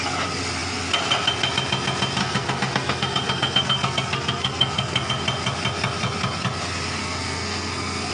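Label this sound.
excavator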